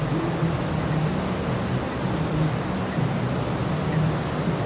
graz iv. - an der mur
an der mur